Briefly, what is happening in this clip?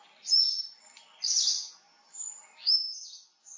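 Small songbird singing.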